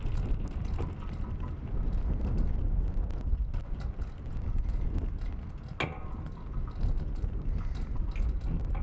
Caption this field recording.
steel wire blasting at the flagpole in strong gushes of wind.